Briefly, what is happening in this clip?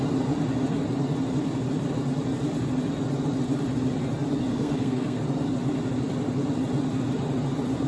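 JR Central KiHa 85 series diesel express train passing close by, its diesel engines droning steadily as it runs past.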